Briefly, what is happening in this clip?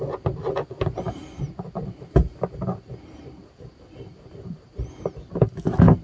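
An eraser rubbing a red-copper 5-won coin on a plastic tray to polish off tarnish.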